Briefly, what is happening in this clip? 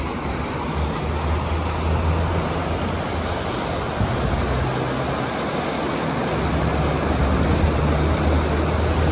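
Steady low rumble of a car on the move.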